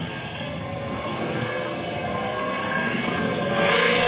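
Chieftain tank's Leyland L60 two-stroke multi-fuel engine running as the tank drives, with a whine over the engine note. It grows louder about three and a half seconds in.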